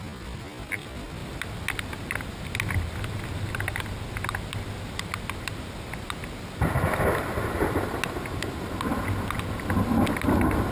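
Raindrops striking the GoPro's waterproof housing in irregular sharp ticks. A louder rumbling wash joins about seven seconds in.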